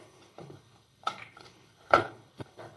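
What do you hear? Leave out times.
Wooden rolling pin rolling out a ball of dough on a rolling board: soft, uneven rolling and rubbing, with a few sharp knocks.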